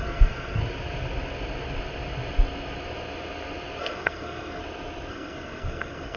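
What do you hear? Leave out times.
Underwater sound through a GoPro's waterproof housing: a steady low hum and hiss.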